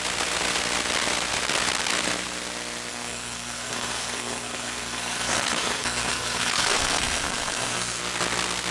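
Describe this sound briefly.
Radio static from an analog 1.3 GHz FPV video receiver.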